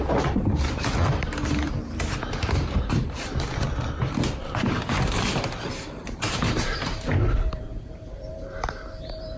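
Kittens playing on a fabric armchair: claws scratching and scrabbling on the upholstery, with irregular soft thumps as they pounce and jump, and one louder thump about three quarters of the way through.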